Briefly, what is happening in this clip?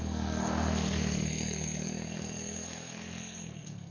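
A motorcycle passing along the road.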